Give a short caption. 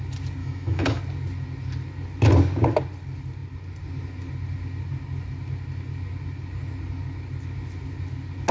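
Handling of speaker wire and hand tools on a workbench: a few scattered knocks and small clicks over a steady low hum.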